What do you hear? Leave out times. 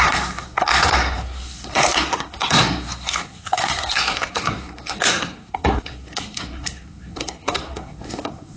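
Irregular plastic clicks, taps and scrapes as a small screwdriver works the battery-cover screw of a pistol-grip RC car transmitter and the cover is handled.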